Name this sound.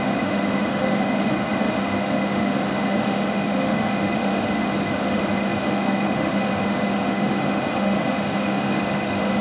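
machine hum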